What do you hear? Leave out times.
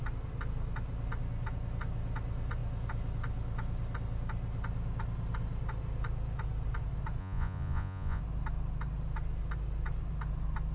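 Semi truck's diesel engine running at low speed, heard from inside the cab.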